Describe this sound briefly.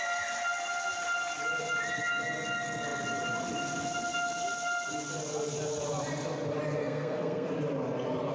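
Basketball game in an echoing sports hall: the ball bouncing on the wooden court, with players' shouts.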